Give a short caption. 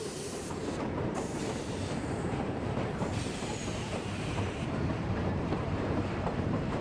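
Vintage R33 and R36 subway cars rumbling and clattering along an elevated track, slowing to a stop at the platform.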